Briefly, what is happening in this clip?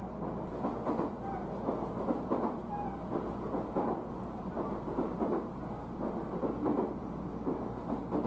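Inside an electric local train running over jointed track.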